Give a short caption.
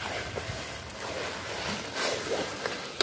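Metal spatula stirring thick mashed banana flower and fried hilsa fish in a metal karahi: uneven scraping and squishing.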